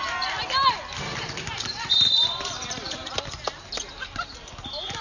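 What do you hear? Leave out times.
Basketball bouncing on an outdoor court, under several overlapping voices calling out throughout.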